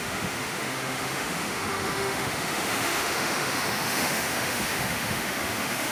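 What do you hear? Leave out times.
Rough sea surging and breaking against shoreline rocks.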